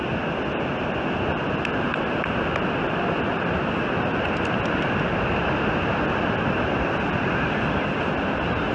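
Steady rush of ocean surf and wind on an open beach, with a few sharp clicks about one and a half to two and a half seconds in.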